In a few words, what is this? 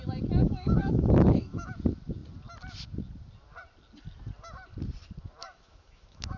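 goose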